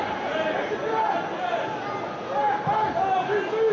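Football stadium crowd: many spectators' voices shouting and calling over a steady murmur.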